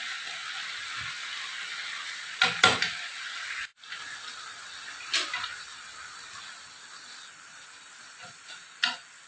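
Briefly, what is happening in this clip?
Leafy greens sizzling in a frying pan as they are stir-fried with chopsticks, the sizzle slowly dying down.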